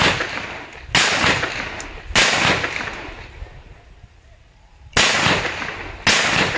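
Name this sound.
blank pistol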